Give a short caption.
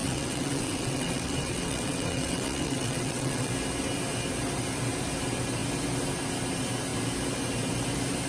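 Plastic corrugated pipe extrusion machinery running in a factory hall: a steady, unchanging hum with a low drone and a few faint high whining tones.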